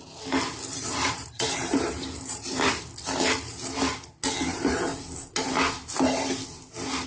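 Steel spoon stirring dry rice and urad dal roasting in a coated kadai: repeated scraping strokes against the pan with the grains rustling and clinking.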